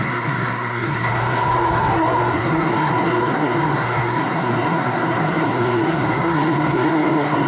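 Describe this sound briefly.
Electric wood chipper with a 15-amp motor running with a steady whine.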